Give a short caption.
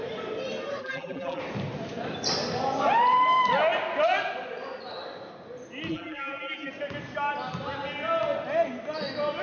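Basketball being dribbled on a gym floor during a game, amid echoing voices of players and spectators.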